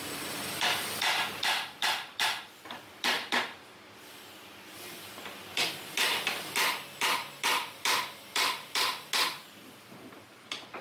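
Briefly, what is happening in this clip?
Hammering in a woodworking job.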